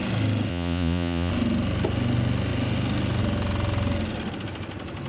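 Outboard motor of a small fishing boat running steadily under way, a low steady drone. About three and a half seconds in it eases off and turns quieter.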